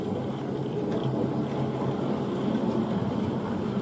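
Model railway goods train running past: the wheels of a rake of small wagons rolling along the track with a steady rumble, and the locomotive's small electric motor running.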